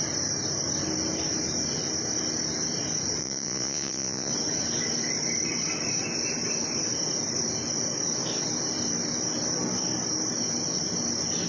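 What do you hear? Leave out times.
Crickets trilling in a steady, unbroken high-pitched chorus over a low, even background rumble.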